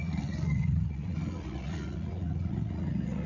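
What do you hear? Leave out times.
Honda Cielo sedan's engine running with a low exhaust rumble as the car pulls away slowly.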